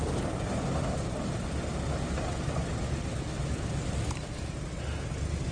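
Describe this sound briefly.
Engine of a ride-on miniature park locomotive running steadily as the train travels along the track, a continuous low rumble with no pauses.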